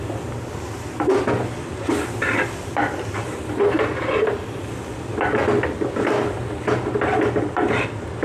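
Spatula scraping and knocking against the inside of an unglazed clay pot as a dry chicken and grated-coconut stir-fry is stirred and pressed to break it up, in irregular strokes.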